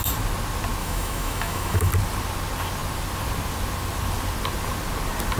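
A few separate computer keyboard keystrokes and clicks: a quick pair about half a second in, another pair about two seconds in, and one or two more near the end, over a faint steady hum.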